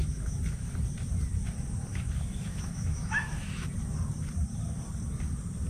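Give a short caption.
Outdoor ambience.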